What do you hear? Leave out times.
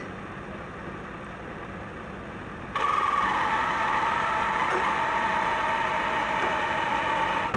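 Heavy equipment's diesel engine running steadily.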